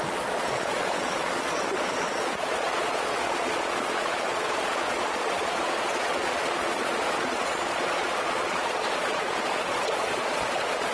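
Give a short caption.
Shallow rocky stream rushing over stones: a steady rush of water with no letup.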